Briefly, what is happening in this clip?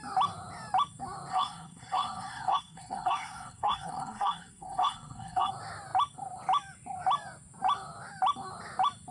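Watercock calls.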